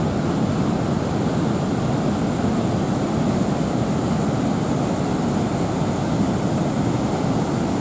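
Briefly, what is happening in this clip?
Rushing water: a cascade pouring over a stone weir into the river, a steady, even noise with no change.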